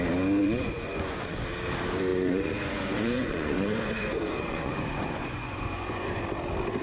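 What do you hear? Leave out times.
Off-road racing engine under hard use, its pitch repeatedly climbing and dropping as it is revved, shifted and backed off through the course. A thin, steady high tone runs underneath.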